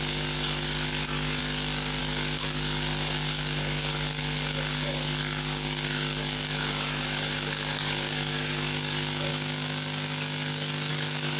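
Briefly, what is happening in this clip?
Steady electrical mains hum with a constant hiss, broken only by a few faint scattered clicks.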